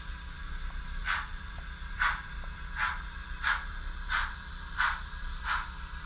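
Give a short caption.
Tsunami2 DCC sound decoder in a model 4-4-0 steam locomotive playing a light steam exhaust chuff through its small speaker.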